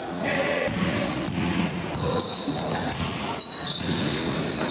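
Basketball game in play: the ball bouncing on the court, many short high squeaks, and crowd voices.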